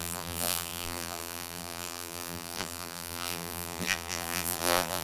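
Footsteps of two people walking through grass, scattered crunches and rustles, with a few faint bird chirps and a short high trill in the background.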